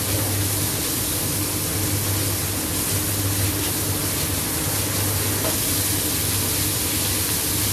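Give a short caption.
Rice vermicelli, bok choy and other vegetables sizzling steadily in a hot non-stick pan as they are stir-fried, with a spatula stirring and faint ticks of utensils against the pan.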